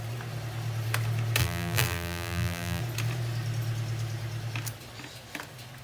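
Sewing thread being wound by hand around a small metal fitting, giving scattered light ticks and rustles, over a steady low hum that fades out about three quarters of the way through.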